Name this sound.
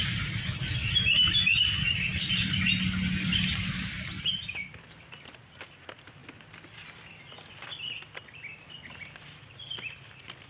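bird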